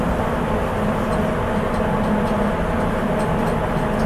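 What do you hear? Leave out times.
Sapporo Municipal Subway 8000 series rubber-tyred train running at speed between stations, heard from inside the car: steady running noise with a low hum.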